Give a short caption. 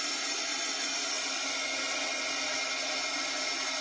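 Heat embossing tool's fan motor running, blowing hot air to dry wet watercolour paint: a steady whir of rushing air with several steady motor tones in it.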